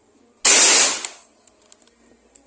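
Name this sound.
air rifle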